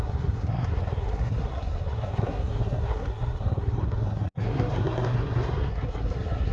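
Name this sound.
road traffic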